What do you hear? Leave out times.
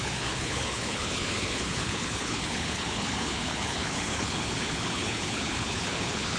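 Rushing water of a small river cascade tumbling over rocks close by: a steady, even rush of whitewater.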